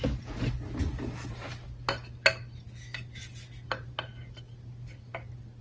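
Hand tools being handled: soft rustling, then a series of sharp, light metallic clinks as a steel chisel and a wooden mallet are picked up, the loudest about two and a half seconds in.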